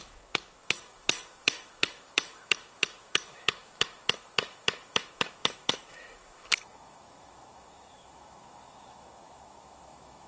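A wooden stake pin is hammered into gravel-covered ground: about twenty quick, sharp blows, roughly three a second, then one final blow about a second later.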